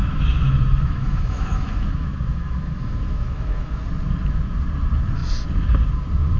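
Wind noise from the airflow of paraglider flight buffeting the microphone: a steady low rumble, with a faint steady high tone running beneath it.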